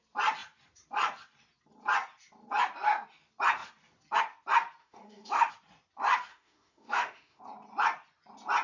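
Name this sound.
dog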